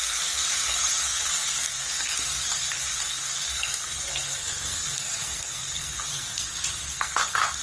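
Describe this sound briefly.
Ground chili and spice paste sizzling steadily in hot oil in a wok.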